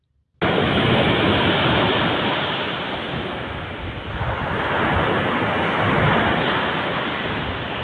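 Surf breaking on a beach: a loud rushing of waves that eases off and swells again about halfway through, then cuts off abruptly near the end.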